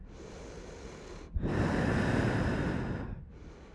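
A woman's audible breathing: a long, louder breath beginning about one and a half seconds in and lasting nearly two seconds, between quieter stretches.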